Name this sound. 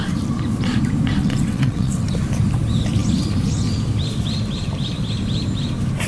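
dog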